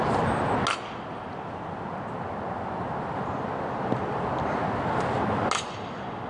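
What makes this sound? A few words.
softball bat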